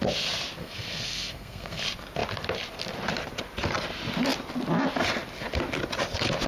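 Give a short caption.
A cardboard box being handled and opened.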